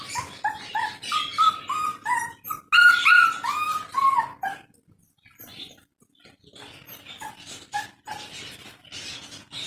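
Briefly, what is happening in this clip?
Rottweiler puppies giving quick runs of short, high-pitched calls that bend in pitch.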